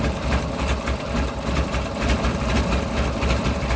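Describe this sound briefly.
Suzuki F6A three-cylinder engine running roughly while still cold after a hard morning start.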